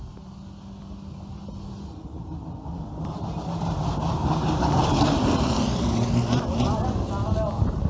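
A turbocharged diesel longtail racing boat running flat out past at high speed: the engine grows louder as it closes in, peaks about four and a half seconds in as it passes, then fades as it runs off up the canal.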